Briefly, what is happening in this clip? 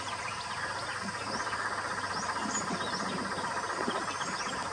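Steady chorus of frogs and insects, many even, held tones together.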